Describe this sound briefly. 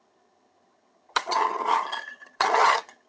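Kitchen knife scraping diced onion off a cutting board into a slow cooker.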